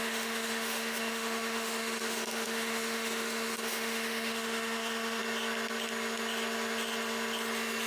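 A steady low hum made of two even tones, with a few faint ticks.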